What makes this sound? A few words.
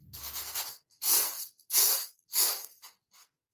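rice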